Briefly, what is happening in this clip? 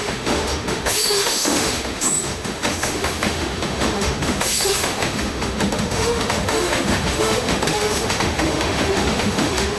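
Loaded grain train's cars rolling by, steel wheels clattering over the rail joints, with short high-pitched squeals from the wheels now and then.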